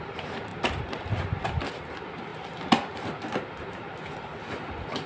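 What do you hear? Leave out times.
Scissors cutting through packing tape on a cardboard shipping box, and the tape and cardboard being torn open by hand.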